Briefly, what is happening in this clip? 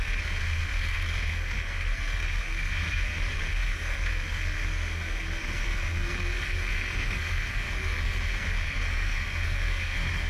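Snowmobile running steadily along a snow trail: a steady low engine rumble with a hiss above it, at an even speed throughout.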